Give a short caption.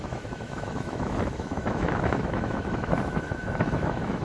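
Passenger train rolling around a curve.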